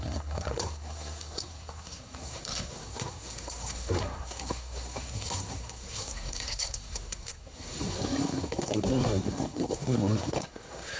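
Light metallic clinks, rattles and scrapes of hand tools and loose parts while the gear shifter is worked loose from the transmission, with a denser stretch of knocking near the end.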